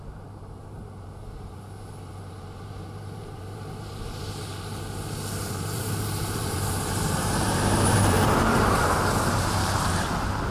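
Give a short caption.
Road traffic.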